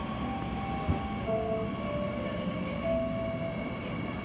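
Seoul Metro Line 9 9000-series electric train running, a steady rumble under a thin high tone. Several short squeals come from the running gear in the middle of the stretch, with a single knock about a second in.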